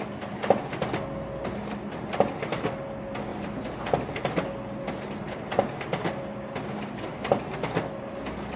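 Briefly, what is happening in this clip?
Office photocopier running a multi-copy job.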